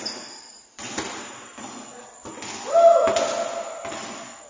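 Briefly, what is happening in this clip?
Basketballs bouncing on a court floor: irregular thuds of dribbling and shots.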